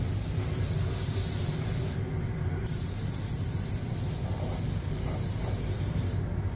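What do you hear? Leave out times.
Gravity-feed spray gun hissing as it sprays paint onto a car body, over a steady low hum.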